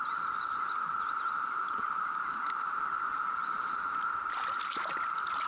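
Steady, even-pitched drone of a Brood X periodical cicada chorus over the trickle of a shallow stream. Near the end come a few short water splashes from a trout being handled in a landing net.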